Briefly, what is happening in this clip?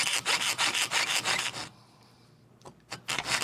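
Fine-bladed jeweler's piercing saw cutting a brass clock wheel blank on a bench pin, in rapid short strokes. A few faint ticks come first.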